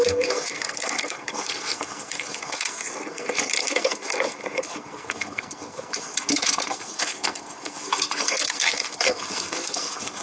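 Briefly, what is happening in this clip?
Scattered small metallic clicks and clinks of a wrench and steel brake-line fittings being handled while the hard lines are threaded back into a master cylinder.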